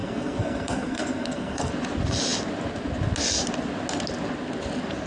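Scattered clicks of a computer mouse and keyboard as the view is rotated and panned with Shift and the middle mouse button. Two short hissing rustles come about two and three seconds in.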